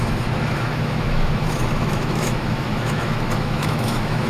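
Long-bladed scissors working into a sheet of 1/16-inch oil-resistant rubber, a few faint snips and blade clicks, over a steady low hum.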